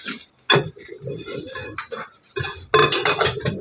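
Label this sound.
metal clinking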